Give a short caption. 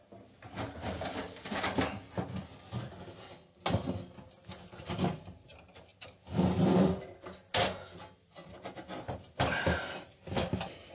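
Metal cover of a Commodore Amiga 2000 being handled and lifted off its chassis.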